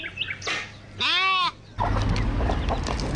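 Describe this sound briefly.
Chickens calling.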